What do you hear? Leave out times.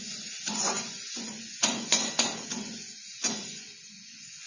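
Grated cabbage and carrot sizzling in oil in a metal kadhai, scraped and stirred with a slotted metal spatula in quick strokes.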